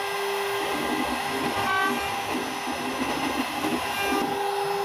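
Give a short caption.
DIY CNC router at work: its motors whine steadily, the pitch gliding up and down and breaking off as the axes move.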